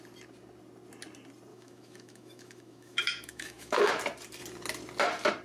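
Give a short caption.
Flat steel mounting brackets from a mount kit clinking against each other and being set down on a desk.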